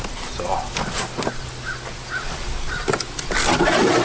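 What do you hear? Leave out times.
Hands rustling and scraping through loose potting soil, and black plastic 5-gallon buckets knocking as they are handled and set down.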